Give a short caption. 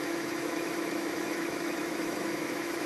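Small 180x300 benchtop metal lathe running steadily under power, its motor and gear train giving a constant hum with higher whining tones, while the tool feeds along a long taper being turned between centres.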